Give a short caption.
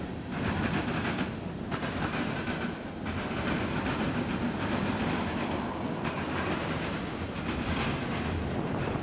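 Freight train's cars (covered hoppers, tank cars, boxcars) rolling past close by: a steady loud rumble of steel wheels on rail.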